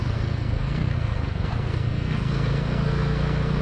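TVS Apache 200 motorcycle's single-cylinder engine running at low revs while the bike rolls slowly, its note rising slightly about halfway through, with some road and wind noise.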